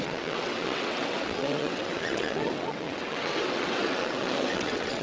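Sea surf breaking and washing over the rocks of a jetty, a steady rushing wash with wind buffeting the microphone.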